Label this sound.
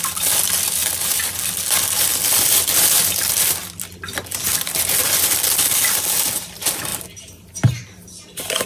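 rustling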